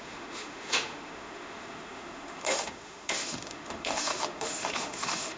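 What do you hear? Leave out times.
A spoon stirring sorrel in a pot, knocking and scraping against the pot.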